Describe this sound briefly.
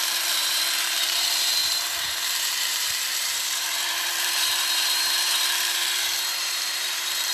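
Small corded electric cutting tool running steadily as it cuts lavender stems: a constant motor hum with a high whine over a hiss.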